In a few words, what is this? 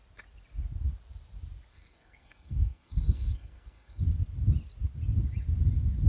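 wind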